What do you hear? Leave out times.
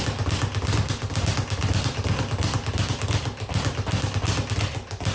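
Speed bag being punched in a rapid, even rattle of thuds as it rebounds off its overhead platform.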